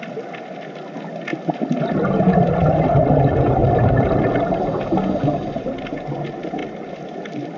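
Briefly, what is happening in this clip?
Underwater ambience picked up by a scuba diver's camera: a steady low rushing.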